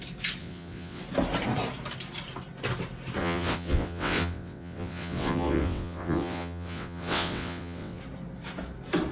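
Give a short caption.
Flattened cardboard boxes being handled.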